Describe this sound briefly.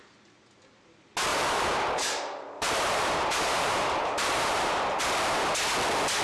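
Compact semi-automatic rifle fired in a rapid mag dump, the shots echoing in an indoor range.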